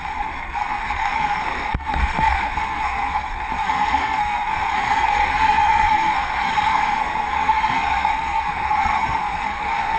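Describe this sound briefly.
Mountain bike rolling down a dry gravel singletrack: a steady rush of tyre and air noise that grows louder as speed builds.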